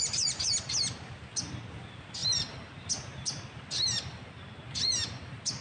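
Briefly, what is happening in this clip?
Sogon (sunbird) calls: fast, high chattering trills in three bouts.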